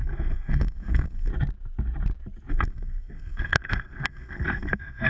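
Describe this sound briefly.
Water splashing and a run of sharp, irregular knocks as a gaff pole carrying the camera goes into the sea and gaffs a small tuna, which thrashes on the hook.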